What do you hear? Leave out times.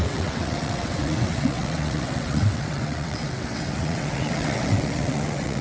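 Small waves breaking and washing up on a sandy beach.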